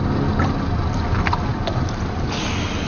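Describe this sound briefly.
Water splashing and lapping around a diver in the sea beside a small open boat.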